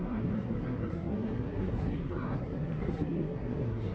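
Interior of a moving city bus: steady engine and road rumble, with indistinct voices.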